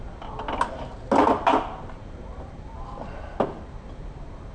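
Metal clinks and clatter of a wheel hub and snap-ring pliers being handled on a steel workbench: a few light clicks, a louder cluster of clanks and scrapes about one and a half seconds in, and one more sharp clink near the end.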